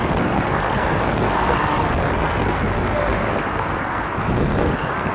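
Wind buffeting the microphone of a cycling camera while riding, a steady loud rush with a low rumble, with traffic and road noise underneath.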